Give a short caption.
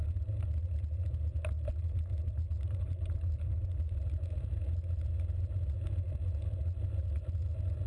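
Wind and road noise on the microphone of a handlebar-mounted GoPro on a moving bicycle: a steady low rumble.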